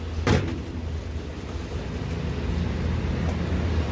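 Steady low hum from a bank of dumpling steamer pots, with one sharp metallic knock about half a second in.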